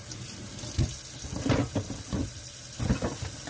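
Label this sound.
water tap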